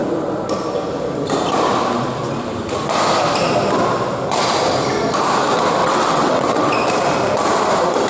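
Badminton rackets striking a shuttlecock in a doubles rally: a string of sharp hits, about one a second.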